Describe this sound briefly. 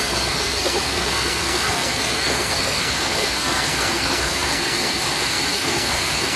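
Small mountain stream running over rocks: a steady rush of water.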